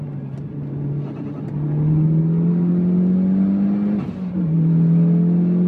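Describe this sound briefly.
Mitsubishi Lancer Evolution IX GT wagon's turbocharged four-cylinder heard from inside the cabin, revving up through the gears under hard acceleration with repeated quick upshifts that drop the pitch.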